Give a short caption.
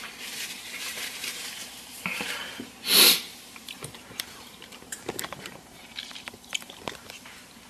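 A person chewing and biting into seasoned chicken close to the microphone, with many small wet mouth clicks and crunches.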